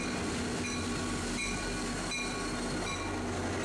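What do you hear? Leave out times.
NJ Transit commuter train approaching and pulling into the station platform.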